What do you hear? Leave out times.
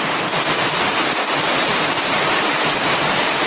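Heavy rain pouring steadily onto banana plants, leaves and grass, an even hiss with no let-up.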